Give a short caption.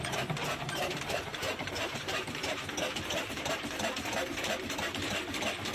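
Old stationary diesel engine running steadily with an even, rapid knock, driving a flat belt to a pulley.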